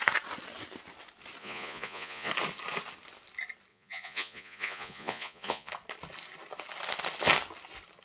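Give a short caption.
Plastic bubble wrap crinkling and rustling as it is pulled open and handled.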